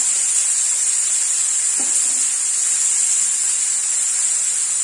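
Chopped onions sizzling as they shallow-fry in oil in a pan: a steady hiss.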